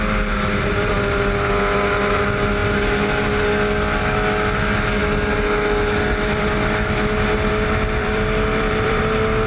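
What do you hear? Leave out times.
Sport motorcycle's engine running steadily at highway cruise in fourth gear, under heavy wind rush.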